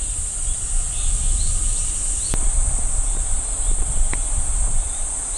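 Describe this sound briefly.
Outdoor ambience among trees: a steady high-pitched insect drone, scattered bird chirps, and gusty wind rumbling on the microphone.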